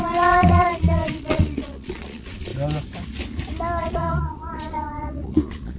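A small child's voice holding two long, steady sung notes, the first just after the start and the second about three and a half seconds in, with a few light knocks and a low rumble underneath.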